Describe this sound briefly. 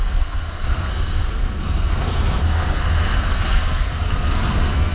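Wind buffeting a helmet- or chest-mounted action camera's microphone during a downhill ski run, a heavy low rumble.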